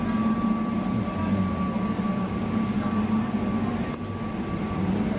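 Steady mechanical drone inside an indoor market hall, with a constant thin high tone running through it.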